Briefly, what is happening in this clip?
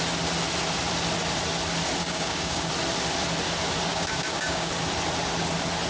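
Whole fish deep-frying in a wok of hot oil: a steady sizzle and bubbling, with a faint steady hum underneath.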